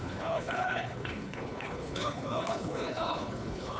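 Spectators' voices murmuring and calling out over each other in a ballpark crowd, none of it clear speech, with a few short sharp clicks.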